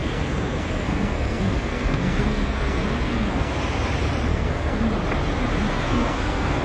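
Steady city street noise of traffic going by, with indistinct voices talking in the background.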